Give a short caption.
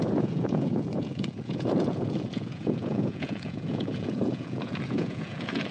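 A 4x4 vehicle driving on a rough dirt track: a steady noise of tyres on stones, with many irregular knocks and rattles.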